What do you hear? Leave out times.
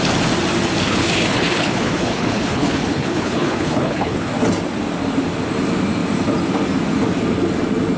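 Electric street trams running on city street track: a steady rumble of steel wheels on rail.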